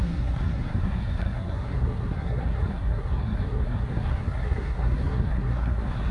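Low, steady rumble of a 2020 Volvo S60 T6's turbocharged and supercharged four-cylinder engine idling, heard from inside the cabin.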